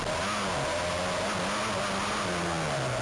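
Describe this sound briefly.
Dirt bike engine revving up and down as the throttle is worked on and off.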